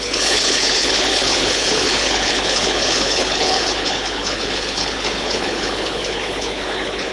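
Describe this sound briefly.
Märklin Z-scale model freight train running past on the track: a steady rattling hiss of the little wheels on the rails, with faint rapid clicks.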